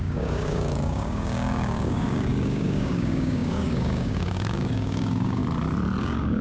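Yamaha Ténéré 700's parallel-twin engine running under way, its pitch rising and falling as the throttle is opened and closed on rough ground.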